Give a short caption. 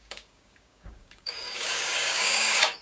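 Cordless drill driving an M8 tap to cut threads in holes in an aluminium extrusion profile. The motor whines in a string of short stop-start bursts.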